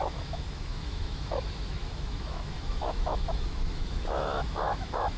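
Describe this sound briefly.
Meerkats' short calls repeated in irregular runs.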